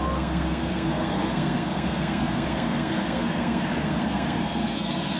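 Metrolink diesel locomotives idling, a steady low engine rumble.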